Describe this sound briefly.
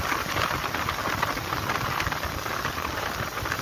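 Wind rushing over a handlebar-mounted microphone on a moving Bajaj Pulsar 150 motorcycle: a steady noisy rush with low rumble that covers the engine.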